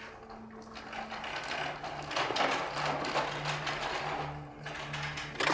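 Rapid mechanical clicking and rattling, like a ratchet or gears, building up and loudest in the middle. A sharp knock comes just before the end, over a low steady tone.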